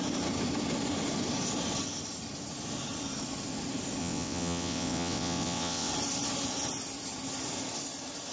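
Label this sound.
freight train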